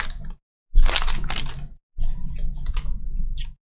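Stack of Panini Prizm football cards being flipped through by hand, the slick cards clicking and sliding against each other over a low hum. It comes in three short stretches, each cutting off abruptly.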